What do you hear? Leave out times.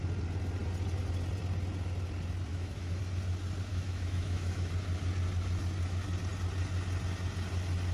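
Heavy farm machine's engine running steadily, with a strong, even low hum.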